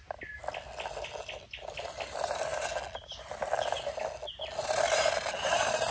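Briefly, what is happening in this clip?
Birds chirping in quick trills over a low rumble, with scattered clicks as the plastic toy excavator's arm and bucket are moved by hand.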